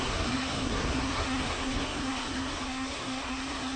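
Both Lighting cold spark machines firing, a steady loud hiss with a pulsing motor hum underneath; at the very end the hum drops in pitch and the hiss fades as they shut off.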